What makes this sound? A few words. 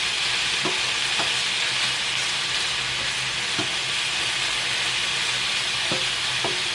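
frying food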